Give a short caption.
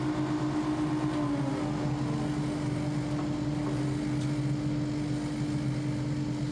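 Stationary jointer running with a steady motor and cutterhead hum.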